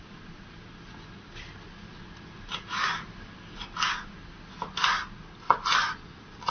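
Kitchen knife cutting a red bell pepper into strips on a wooden cutting board: short slicing strokes, about one a second, starting about halfway through.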